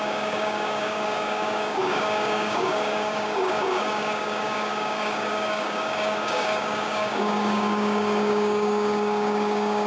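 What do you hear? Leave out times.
Stepper motors of an MPCNC gantry machine, driven from a RAMPS 1.4 board, moving the head around the table.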